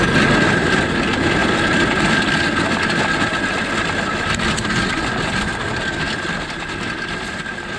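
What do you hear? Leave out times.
Go-kart engine running as the kart drives along, picked up close by a camera mounted on the kart.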